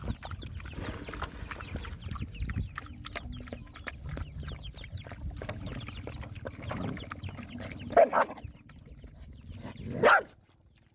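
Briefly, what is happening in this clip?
Several dogs lapping and slurping watery food from a basin, a dense run of quick wet smacks and gulps. About four short, louder sounds stand out over the eating.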